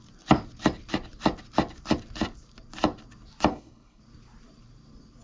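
Garlic being smashed and chopped: about nine sharp knocks, roughly three a second, that stop just before three and a half seconds in.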